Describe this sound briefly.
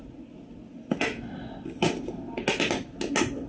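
Small plastic black pepper container being opened by hand.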